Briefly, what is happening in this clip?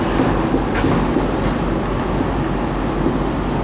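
Marker pen writing on a whiteboard: faint, irregular scratching strokes and small ticks as a line of text is written.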